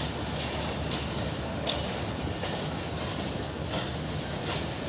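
Passenger train coaches rolling into the platform as the train arrives: a steady low rumble of the wheels with a few irregular sharp clicks.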